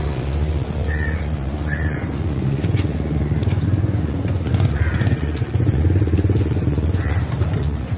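Street noise heard while riding a bicycle: a steady low rumble of wind on the microphone and passing traffic. Over it come a few short, high calls, about four in all, and a single sharp click about four and a half seconds in.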